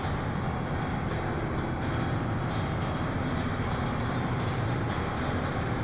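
Tank engine sound running steadily, deep and loud, with a brief louder moment right at the start.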